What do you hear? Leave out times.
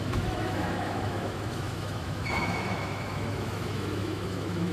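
Badminton hall between rallies.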